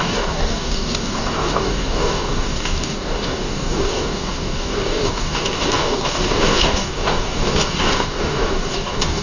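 A hand squashing boiled Ceylon olives (jolpai) in a steel bowl: faint, repeated soft squelches about twice a second, with a few light clicks against the steel.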